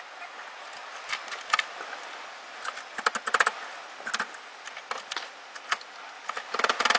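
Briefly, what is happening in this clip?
Perforated galvanised steel strapping clinking, clicking and rattling as it is uncoiled and worked with hand tools into a pea clip.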